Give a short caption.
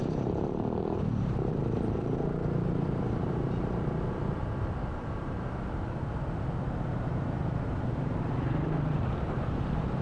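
Honda ADV 160 scooter's single-cylinder engine running under way, with road noise underneath.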